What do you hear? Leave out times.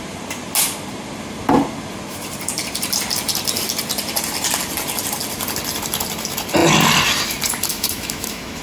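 Small plastic bottle of hand sanitiser clicking a few times as it is opened and squeezed.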